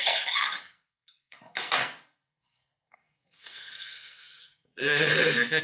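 A man's disgusted reactions to the taste of microwaved orange. There is a loud spluttering, cough-like burst at the start and a shorter one about two seconds in. Around four seconds comes a breathy exhale, and near the end a loud voiced groan.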